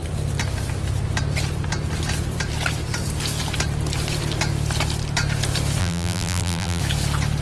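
Irregular small clicks, patters and rustles of people walking barefoot through grass and over mud, over a steady low hum.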